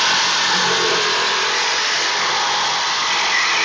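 Bosch corded jigsaw running steadily, its blade sawing through a wooden board.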